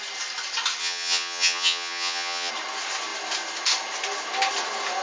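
Scattered light clicks, knocks and rustles of hands handling a wooden shelf frame with fabric panels and a strap, with one sharper click a little before four seconds in.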